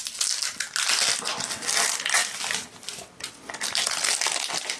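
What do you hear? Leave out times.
Foil wrapper of a Pokémon TCG booster pack crinkling in the hands as it is opened and the cards are slid out.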